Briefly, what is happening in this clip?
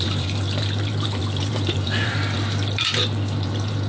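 Water running and trickling from a leaking PVC ball valve on a pond's bottom-drain purge line, which the owner suspects has a dislodged O-ring. A few sharp clicks and knocks of tools on the pipework sound over a steady low hum.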